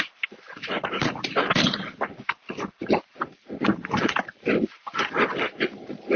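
Soccer ball being dribbled in close control: quick, irregular foot touches and shoe scuffs on the ball, with a few sharper hits around the first two seconds.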